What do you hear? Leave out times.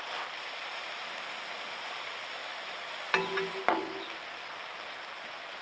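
Sausage patties sizzling steadily in a skillet.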